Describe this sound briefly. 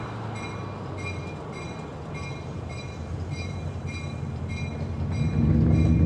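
Baldwin-Lima-Hamilton RS4TC diesel locomotive running as it pulls passenger cars slowly along the track.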